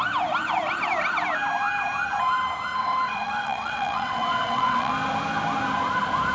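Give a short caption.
Fire engine sirens with truck engines rumbling beneath.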